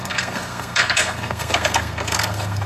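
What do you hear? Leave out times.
Socket ratchet clicking as a nut is tightened on the exhaust clamp where the crossover pipe meets the rear header: quick runs of clicks.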